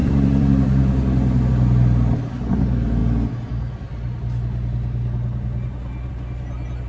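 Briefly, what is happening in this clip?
Cat C13 diesel engine of a Kenworth W900 working hard, most likely on its jake brake, heard from inside the cab.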